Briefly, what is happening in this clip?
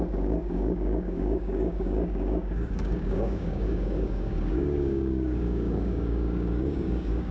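Kawasaki ZX-10RR inline-four running extremely loud through an open exhaust with its dB-killer baffle removed, the engine note choppy and uneven at low revs.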